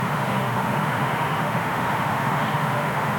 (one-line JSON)
{"title": "Olsztyn, Polska - Track lake", "date": "2013-04-13 15:09:00", "description": "Track lake. Ice is still present.", "latitude": "53.79", "longitude": "20.54", "altitude": "122", "timezone": "Europe/Warsaw"}